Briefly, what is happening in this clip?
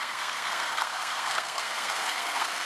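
Marx 897 lithographed tinplate toy train running on its track.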